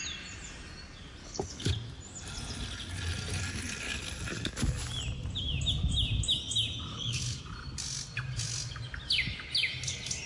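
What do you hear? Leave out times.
Songbirds singing.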